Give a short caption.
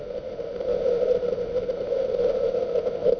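Muffled underwater sound heard through a camera housing.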